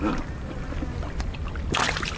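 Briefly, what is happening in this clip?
Muddy water splashing and sloshing as hands grope in a shallow pool, with three sharp splashes.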